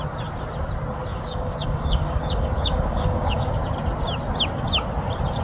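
Baby chicks peeping: a run of short, high peeps, two or three a second, starting about a second in.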